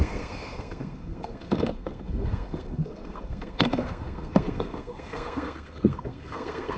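Kayak paddling: paddle strokes splashing irregularly, with a few sharp knocks and a low rumble of wind on the microphone.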